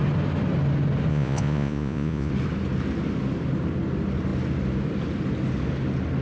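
Hovercraft heard from a distance across the water: a steady low drone from its engines and propellers, with wind on the microphone. It drops a little in level about two seconds in.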